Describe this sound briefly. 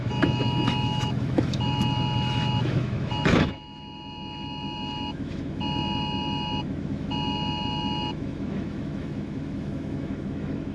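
Emergency alert tone from a phone inside a running vehicle.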